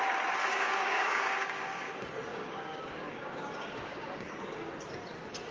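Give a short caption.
Basketball arena game sound.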